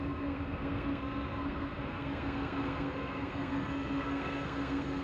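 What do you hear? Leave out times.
BNSF freight train rolling past, a steady rumble of cars over the rails with high, steady wheel squeal ringing above it.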